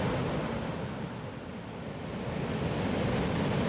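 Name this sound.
ocean waves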